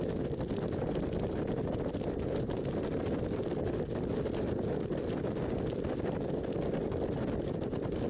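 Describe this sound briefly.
Steady wind rush over the microphone of a motorcycle cruising at speed, with engine and road noise underneath.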